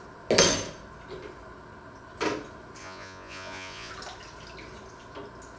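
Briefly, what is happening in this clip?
Dishes being washed by hand at a kitchen sink.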